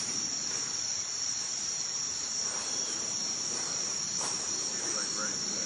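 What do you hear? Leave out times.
A steady, high-pitched chorus of insects calling from the trees.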